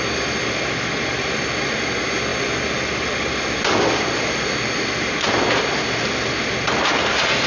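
Porcelain toilet slammed down onto a metal rack-mount switch over a steady hiss: one loud crash about four seconds in, a second crash about a second and a half later, and a quick run of crashes near the end.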